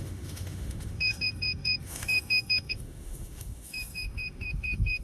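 Metal-detecting pinpointer beeping in runs of short beeps, about five a second, as it is probed into a freshly dug hole: it is sounding on a metal target in the soil.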